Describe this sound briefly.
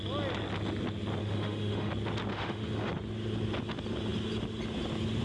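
Hino RG bus's diesel engine heard from close behind on the road, mixed with heavy wind buffeting on the microphone.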